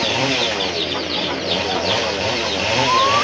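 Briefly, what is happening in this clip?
A flock of chickens clucking and calling continuously as they crowd a bowl of rice and feed, with a dense chatter of rapid calls and a few short rising calls.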